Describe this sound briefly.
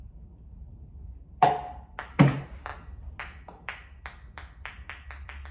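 A ping-pong ball lands with two loud hits.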